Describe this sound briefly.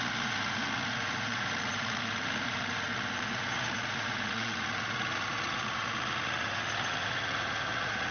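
Orange Kubota compact tractor's diesel engine running steadily while it pulls an implement through wet field stubble.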